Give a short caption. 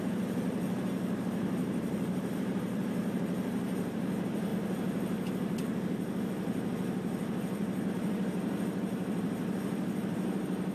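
Schweizer 300CBi helicopter's four-cylinder Lycoming piston engine running steadily after start-up, a loud even hum heard from inside the cockpit.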